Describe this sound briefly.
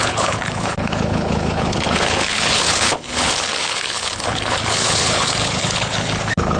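A car tyre rolling slowly over snack bags and soft food: crinkling, crackling and crunching of chips and plastic packets being crushed, over a car engine idling steadily. The sound breaks off abruptly a few times between crushes.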